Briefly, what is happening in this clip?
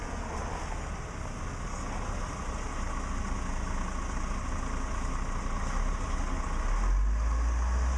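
Cummins 6CTA8.3 turbo diesel of an M931A2 5-ton 6x6 military tractor truck running as the truck drives.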